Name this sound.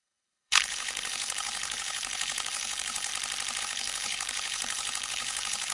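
camera shutter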